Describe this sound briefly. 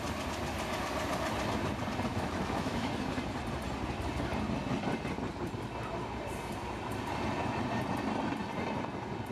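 An express train's passenger coaches pass close by at speed. The wheels make a steady rush on the rails with a rhythmic clickety-clack, and the loudness beats up and down as each coach's wheelsets go by.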